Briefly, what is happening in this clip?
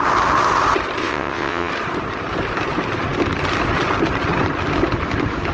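Steady noise of a car driving through a hailstorm, heard from inside the cabin: precipitation beating on the car body mixed with tyre noise on the wet, hail-covered road.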